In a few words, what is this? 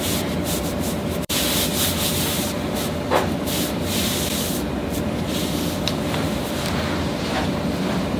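hand rubbing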